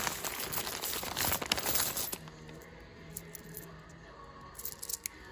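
A clear plastic bag crinkling loudly as it is handled and opened, for about two and a half seconds, then a few light clicks as the small black plastic body clips are tipped into a hand.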